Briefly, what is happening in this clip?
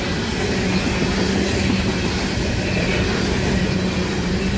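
Loaded freight hopper cars rolling past at speed, steel wheels rumbling on the rails with a steady low hum underneath.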